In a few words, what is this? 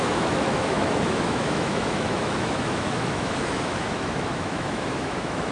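ocean waves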